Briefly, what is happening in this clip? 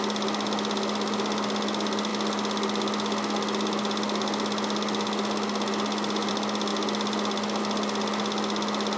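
Film projector running during a home-movie transfer: a steady mechanical whirr with a constant hum that does not change.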